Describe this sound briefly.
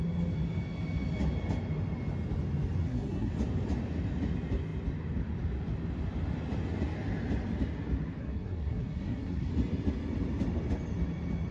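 Class 462 Siemens Desiro HC electric multiple unit running close by: a steady loud rumble of wheels on rail, with scattered clicks over the rail joints and a faint high wheel squeal.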